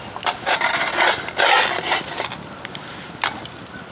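Wooden spoon stirring dry green coffee beans in a metal camp pot: scattered clicks and rattles of the beans, with a short scrape about one and a half seconds in. The beans are being dry-roasted with no oil, so there is no sizzle.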